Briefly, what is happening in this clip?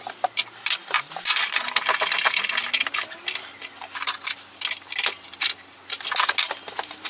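Metal hand tools and engine parts clinking and scraping on a Mobylette moped engine as its bracket is fitted and a nut is turned down with a nut driver: irregular sharp clicks and clinks.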